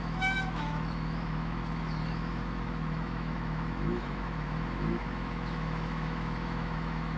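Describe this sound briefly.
Level crossing warning alarm sounding continuously while the barriers are down, a steady tone that warns a train is approaching.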